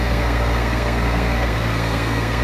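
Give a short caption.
Stag SE26-Z mini excavator's Kubota 25 hp diesel engine running steadily while the boom and bucket are worked.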